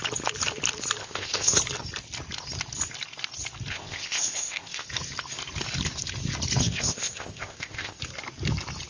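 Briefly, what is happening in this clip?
Two cats lapping milk from a steel bowl: a fast, faint run of licking ticks.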